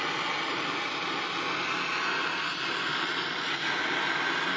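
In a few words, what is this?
machine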